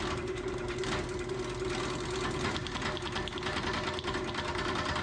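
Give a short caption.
Jet 1236 wood lathe running at low speed with a steady hum while a carbide square-tip tool cuts an out-of-round green Leyland cypress blank, the tool chattering as it meets the flat spots still on the blank.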